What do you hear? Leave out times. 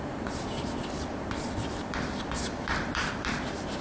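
Chalk writing on a chalkboard: faint scratching of the chalk stick.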